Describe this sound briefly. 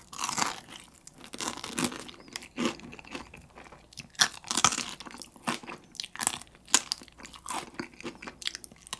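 Close-miked biting and chewing of very crispy fried chicken (Kyochon Rice Chicken).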